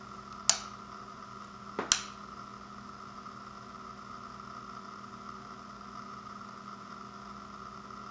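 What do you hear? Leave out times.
A plastic power strip and its cord being handled over a wood floor.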